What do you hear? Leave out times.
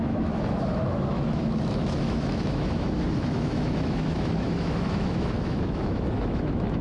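Factory stock race car engine running hard on an oval.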